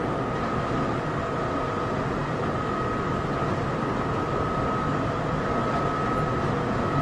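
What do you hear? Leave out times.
Nankai 6000 series resistance-controlled electric train running, heard from its motored lead car.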